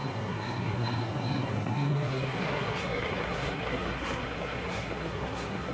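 Street ambience: a steady wash of traffic noise with a low engine hum that swells briefly about one and a half seconds in.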